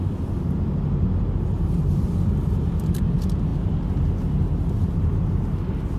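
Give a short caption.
Steady low road and engine rumble heard inside the cabin of a moving car.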